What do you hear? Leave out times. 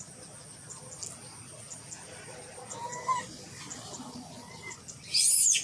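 Baby macaque crying: short, arching coo-like calls in bunches of two or three.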